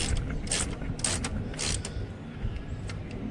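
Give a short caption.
Socket ratchet on a long extension turning a bolt near the water pump of a Jeep 2.5 L four-cylinder: sharp pawl clicks in short runs, over a low rumble.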